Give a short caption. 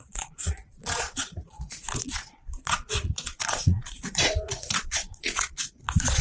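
Scissors snipping through thin card, an irregular run of short crisp cuts.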